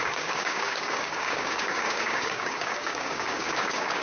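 Applause: many hands clapping at a steady level.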